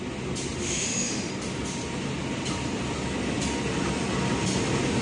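CC 201 diesel-electric locomotive running light on a shunting move, approaching and passing, its diesel engine rumbling and growing louder. The wheels give sharp clacks roughly once a second over rail joints, with a brief high wheel squeal about a second in.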